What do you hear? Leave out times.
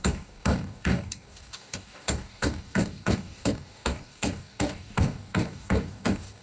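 Side axe hewing a wooden scythe-snath grip.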